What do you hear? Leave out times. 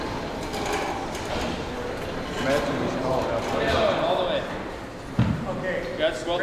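Hand-crank material lifts being cranked down under a heavy countertop.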